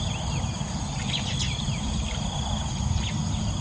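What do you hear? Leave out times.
Steady insect chorus of crickets, high and continuous, with a few short chirps scattered through it and a low background rumble.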